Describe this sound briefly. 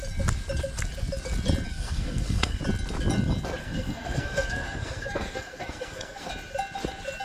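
Bells on a grazing flock of sheep and goats, many of them clinking and ringing at different pitches as the animals move.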